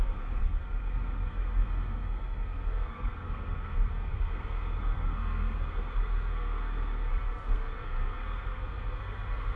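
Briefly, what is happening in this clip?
Car driving at road speed, a steady low rumble of engine and tyres heard from inside the cabin, with an even hiss above it.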